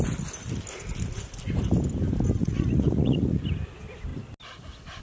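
Two small dogs growling in play as they wrestle, a short burst near the start and a longer, louder stretch from about one and a half to three and a half seconds in.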